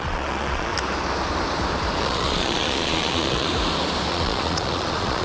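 Small waterfall spilling over rocks into a pond: a steady rush of falling water.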